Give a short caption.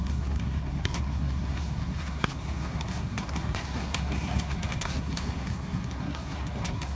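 Metal shopping cart rolling over asphalt: a steady rumble from the wheels with irregular rattling clicks throughout.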